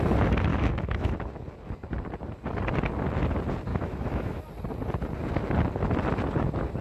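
Wind buffeting the microphone at the open window of a moving car, over the car's road noise. The rush rises and falls unevenly.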